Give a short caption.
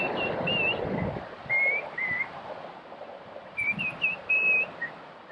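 Birds singing short, wavering whistled phrases in two bursts over a steady rush of river water and wind, fading in after a brief silence.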